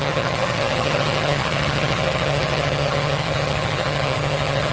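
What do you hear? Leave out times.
2019 Yamaha XMAX scooter's single-cylinder four-stroke engine idling steadily.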